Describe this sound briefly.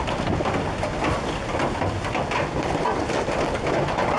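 Rain falling on a tin roof.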